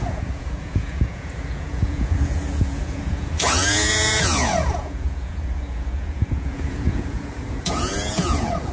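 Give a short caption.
Electric power trim pump motor of a Mercury outboard switched on in three short runs.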